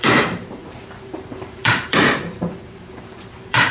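Hammer blows driving a punch into a boot's bottom to make holes for wooden pegs: three pairs of quick double strikes, about two seconds apart.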